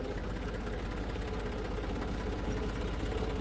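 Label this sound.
diesel engine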